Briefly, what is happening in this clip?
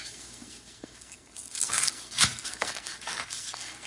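Knife cutting through smoked pork spareribs on a plastic cutting board: irregular crunches and knocks of the blade.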